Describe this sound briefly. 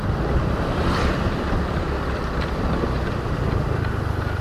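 Motorbike engine and wind noise on the microphone while riding at low speed.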